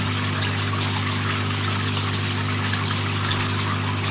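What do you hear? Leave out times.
Water trickling steadily in a prawn-farm tank, over a steady low hum from the tank equipment.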